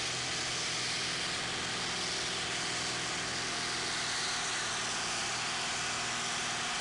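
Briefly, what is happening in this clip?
Pulling tractor's diesel engine running hard under load as it drags a weight sled.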